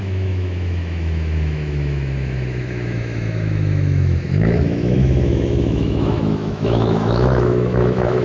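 A Fiat 500 Turbo's 1.4-litre turbo four on a Madness aftermarket exhaust: a low steady engine drone, then about halfway through the car accelerates hard past, its note rising and falling quickly, with brief high rising whistles.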